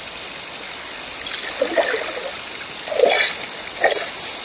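Rubber waders sloshing through shallow lake water, a few splashy wading steps in the second half.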